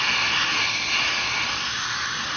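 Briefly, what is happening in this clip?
Airbrush spraying acrylic primer: a steady hiss in three long bursts.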